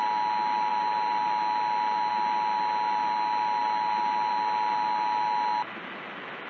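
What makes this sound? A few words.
emergency alert tone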